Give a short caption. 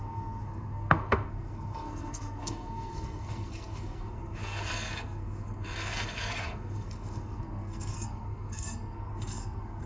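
Kitchen utensil sounds: a spatula scraping under baked tuna patties on a baking tray and patties being set on a ceramic plate, in separate scrapes and knocks.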